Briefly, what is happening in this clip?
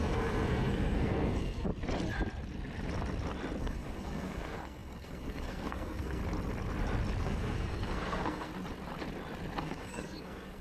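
Wind buffeting the camera's microphone and tyres rolling over dirt and gravel as a mountain bike rides down a trail, with scattered rattles and knocks from the bike over bumps.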